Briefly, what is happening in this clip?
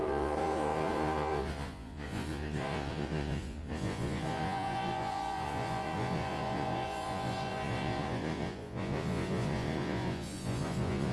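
A passing CSX freight train.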